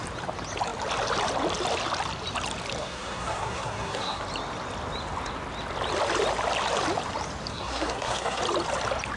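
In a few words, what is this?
water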